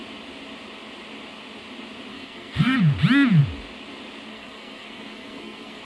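Steady hiss of an old recording, broken about three seconds in by two short voiced calls in quick succession, each rising and then falling in pitch.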